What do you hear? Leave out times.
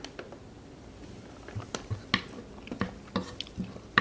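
Close-miked chewing of fried rice, with soft wet mouth sounds and scattered sharp clicks.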